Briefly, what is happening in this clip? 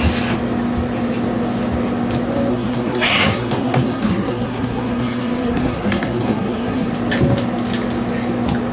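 A tabby cat and a Shiba Inu puppy play-fighting: scattered knocks and scrabbles of paws and bodies on a tile floor, with a few short cat vocalizations.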